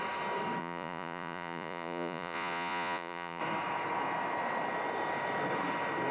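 Saab 37 Viggen's Volvo RM8 turbofan jet engine passing overhead: a steady rushing jet noise with a thin high whine running through it.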